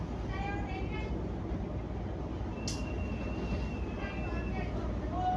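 Steady low rumble aboard a cargo ship in strong wind and heavy seas, with faint voices in the background. About halfway through, a sharp click is followed by a thin high tone lasting about two seconds.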